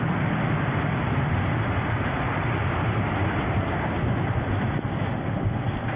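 Roller coaster train running along its track: a loud, steady rumble.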